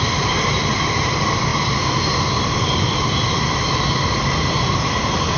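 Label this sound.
freight train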